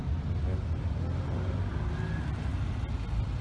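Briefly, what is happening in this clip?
Low, steady engine and exhaust rumble from lowered cars idling and rolling slowly past.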